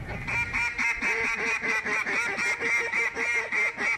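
A mallard duck call blown in a long, rapid string of quacking notes, starting about half a second in.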